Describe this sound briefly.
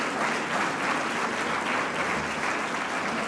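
Audience applauding, many hands clapping together at a steady level.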